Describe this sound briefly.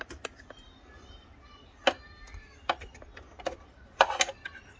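Scattered light clicks and knocks of metal and plastic parts handled in a motorcycle's battery bay, as the battery hold-down bracket and its small fittings are taken off.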